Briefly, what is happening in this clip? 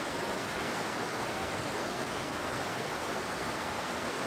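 Steady rush of a mountain lake's outlet stream tumbling over rocks.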